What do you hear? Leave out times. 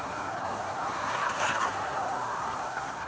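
A paddle swishing through the water beside an inflatable canoe, with a few drips and light knocks scattered through.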